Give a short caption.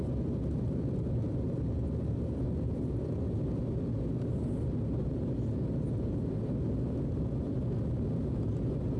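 Steady low rumble of an airliner's jet engines at low power, heard from inside the passenger cabin as the plane taxis.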